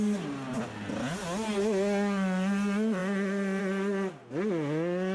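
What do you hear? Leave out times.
Two-stroke motocross bike engines, a Honda CR125 among them, running loud at high revs.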